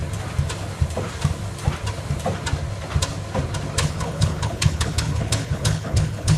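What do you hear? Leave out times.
A 100 hp Fairbanks Morse two-cylinder diesel engine firing as it starts.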